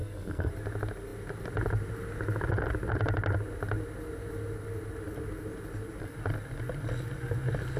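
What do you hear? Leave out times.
Old car's engine running as it drives along a street, mixed with road and wind noise.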